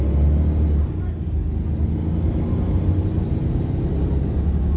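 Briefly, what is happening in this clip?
Volvo B7RLE bus's D7C six-cylinder diesel heard from inside the saloon while under way, a loud steady low drone with the rasp of a blown exhaust.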